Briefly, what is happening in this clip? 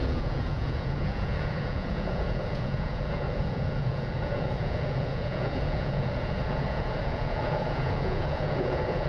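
Steady running noise of a commuter train, heard from inside the carriage: wheels rumbling on the rails as it travels between stations.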